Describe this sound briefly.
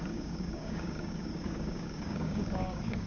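Steady high-pitched insect drone over a continuous low hum.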